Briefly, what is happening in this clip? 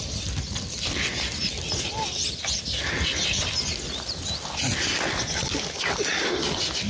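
Mixed flock of long-haired goats and sheep on the move, with an occasional short bleat and many scattered short clicks.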